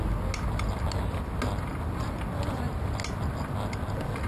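Bicycle rolling along a bridge walkway, picked up by a handlebar-mounted camera: a steady low rumble of wind and tyres with a few sharp clicks and knocks, the loudest about one and a half seconds in and again about three seconds in.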